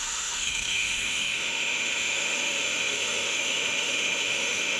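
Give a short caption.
A handheld power tool running steadily at high speed while cutting into a steel flywheel.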